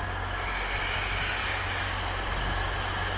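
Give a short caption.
Express passenger trains passing at speed on the main line.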